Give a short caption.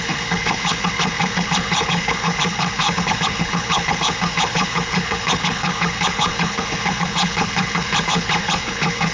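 Hitachi DK505-2 26 MB stepper-motor hard drive seeking during a random-access benchmark.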